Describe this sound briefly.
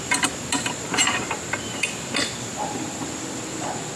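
Irregular metal clicks and clinks as nuts are threaded and bolts tightened by hand on a metal target-stand frame.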